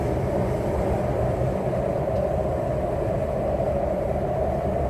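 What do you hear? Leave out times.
North East Line metro train running through a tunnel, heard from inside the carriage: a steady rumble of wheels and motors with a few faint ticks.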